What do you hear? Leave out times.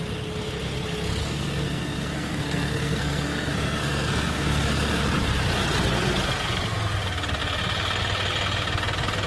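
Farm tractor's diesel engine running steadily, growing louder as the tractor drives closer through shallow floodwater.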